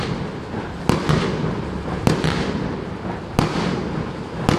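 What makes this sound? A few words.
firework cake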